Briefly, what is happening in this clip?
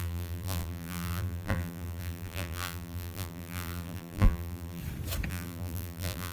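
Bread dough being divided with a plastic scraper and rounded by hand on a silicone baking mat.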